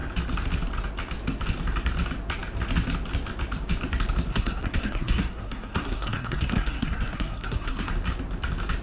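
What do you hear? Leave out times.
Fast, continuous typing on a Royal Kludge RK71 mechanical keyboard with Outemu Red linear switches: a dense, steady stream of key presses with no pauses.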